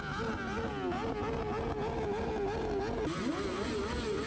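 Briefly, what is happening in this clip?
Loud motor-vehicle engine noise.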